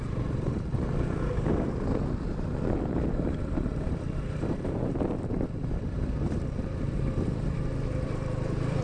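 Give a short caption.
Motorcycle engine running while riding, with wind noise on the microphone over a rough mountain road.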